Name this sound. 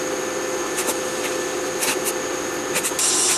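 arc welder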